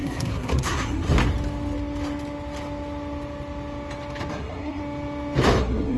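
Rear-loader garbage truck's hydraulic packer running with a steady tone as its blade sweeps down and crushes bulky items in the hopper. Loud cracks and crunches of the items breaking come about half a second in, again half a second later, and once more near the end.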